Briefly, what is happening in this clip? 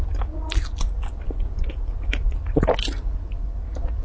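A person chewing and biting a soft baked pastry close to the microphone, with many short wet mouth clicks and smacks. A steady low hum runs underneath.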